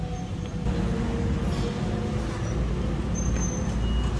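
Traffic on a busy city road: a steady low rumble of passing vehicles that swells about a second in, with a faint engine hum.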